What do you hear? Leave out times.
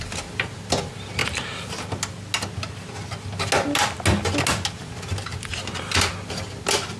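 Irregular metal clicks and taps as a sheet-metal expansion-slot retention bracket is worked into place on a steel desktop PC case.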